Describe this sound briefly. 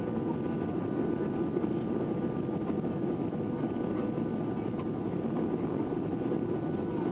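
Steady cabin noise inside an Airbus A320 on approach: the jet engines and rushing airflow make a constant deep rush, with a few faint steady whining tones above it.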